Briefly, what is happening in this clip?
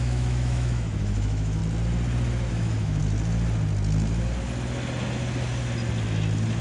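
1955 Ferguson TO35 tractor engine running as the tractor pushes snow with its front blade.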